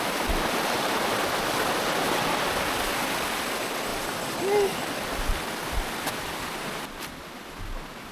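Steady rushing of water over the rocks of a shallow stream. It grows quieter over the last couple of seconds, and a few dull low thumps sound under it.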